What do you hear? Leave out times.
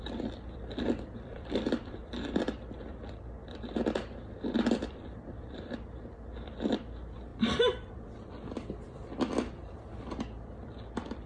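Close-up chewing of hard, crunchy baked starch chunks.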